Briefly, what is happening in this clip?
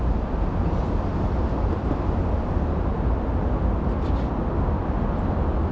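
A steady low noise with no clear tone.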